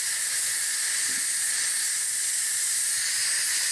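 Steam boiler's safety valve venting in a steady, high hiss, with the boiler holding at about 88 PSI and no engine drawing off steam. The operator suspects the valve is set to open at 90 PSI rather than 80.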